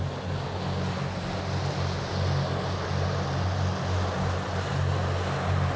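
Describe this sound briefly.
A 40 hp outboard motor running steadily under way, a constant low drone, with the rush of the churning wake behind the boat.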